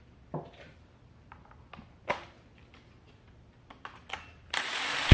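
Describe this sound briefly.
Metal parts clinking and knocking as a timing gear and its bolt are fitted by hand.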